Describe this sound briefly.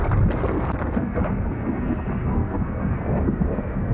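Strong wind buffeting the microphone on the open deck of a moving boat, over the steady rush of the boat's wake and whitewater along the hull in choppy sea.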